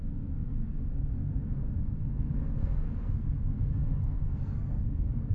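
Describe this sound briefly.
Steady low rumble of road and engine noise heard inside the cabin of a vehicle cruising along a highway.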